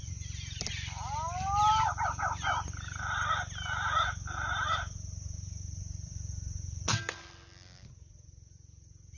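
Bird calls, rising whistled glides and then quick pulsed notes, from about one to five seconds in, over a steady low rumble and a thin high whine. About seven seconds in comes a single sharp crack, the loudest sound, typical of an air rifle shot.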